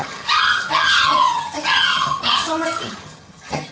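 Shiba Inu puppy giving loud, high-pitched whining cries, about four in a row with falling pitch, while tugging on a rope toy. A single thump near the end.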